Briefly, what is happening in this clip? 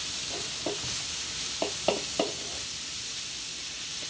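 Sliced onions sizzling in hot oil in a large metal wok while being stirred with a wooden spatula. A few sharp knocks of the spatula against the pan stand out.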